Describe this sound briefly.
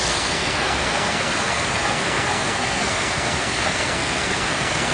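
Torrent of muddy floodwater rushing through a street: a loud, steady wash of noise with no breaks.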